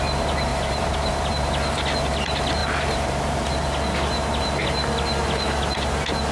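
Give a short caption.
Small birds chirping in quick short notes over a steady insect hum.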